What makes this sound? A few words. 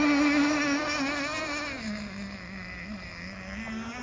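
nitro engine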